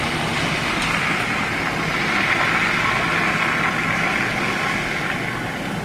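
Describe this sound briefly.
Steady hum of distant road traffic.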